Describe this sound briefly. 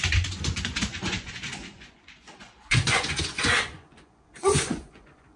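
Shiba Inu on a wooden floor: a quick run of taps and scuffles.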